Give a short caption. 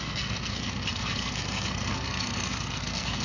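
Fordson Major half-track tractor's engine running steadily as it pulls a plough.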